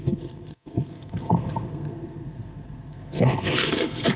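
Hands working a small piece of modelling paste close to the microphone: a few faint clicks and rustles, with a louder rustle lasting about a second from about three and a half seconds in.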